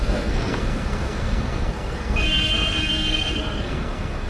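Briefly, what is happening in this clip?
Busy city street ambience.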